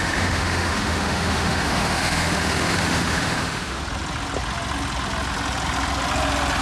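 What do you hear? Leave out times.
Vintage farm tractors driving slowly past one after another, their engines running steadily at low revs.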